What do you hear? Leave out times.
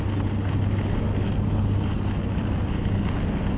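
Riding noise from a bicycle moving along a rail trail: wind on the microphone and rolling tyres.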